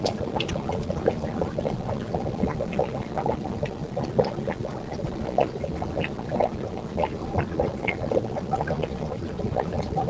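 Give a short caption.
Aquarium water trickling and bubbling steadily, with many small pops and drips throughout.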